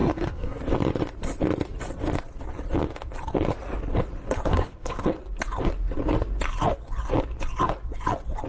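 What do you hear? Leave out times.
A person crunching and chewing mouthfuls of shaved ice mixed with small ice cubes, close to the microphone.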